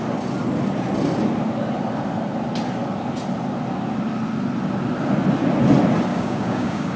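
Cabin noise inside an MTR K-stock electric train under way: a steady rumble with a constant low hum, swelling louder for a moment about five and a half seconds in, with a couple of faint clicks.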